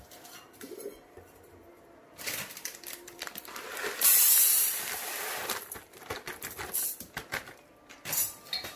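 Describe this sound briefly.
Stainless steel storage tins being handled on a kitchen counter.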